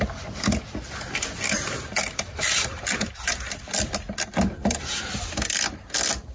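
Phillips screwdriver backing out the mass airflow sensor's two small retaining screws from its plastic housing: irregular short scrapes, ticks and clicks of the bit turning in the screw heads.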